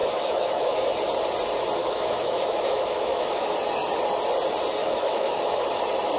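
Hand-held blow dryer running steadily, blowing warm air onto a Persian cat's fur to dry it after a bath.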